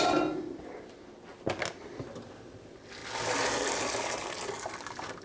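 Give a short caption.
Boiled cardoon stalks draining in a colander over a stainless steel sink.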